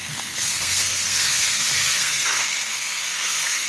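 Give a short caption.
Steaks sizzling steadily in a cast iron skillet over a wood fire, with a few small pops.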